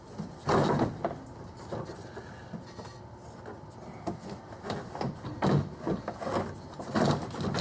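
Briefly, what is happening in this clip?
Radiator shroud and electric cooling fan being worked up and out of a pickup's engine bay: irregular knocking, scraping and rattling.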